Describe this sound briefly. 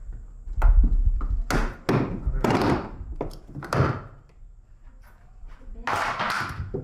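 Plastic interior trim panel of a Nissan Leaf's rear hatch being pulled and worked free by hand.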